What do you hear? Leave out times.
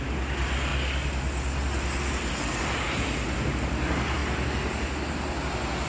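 Road traffic running past: cars, motorbikes and buses.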